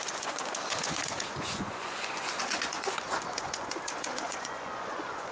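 Flock of tumbler pigeons on bare gravelly ground, giving quick runs of sharp taps and clicks in the first second and a half and again from about two and a half to four and a half seconds in, then quieter.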